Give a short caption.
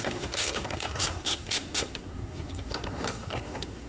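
Hand ratchet clicking in quick strokes as the three 13 mm top nuts of a front strut mount are backed off.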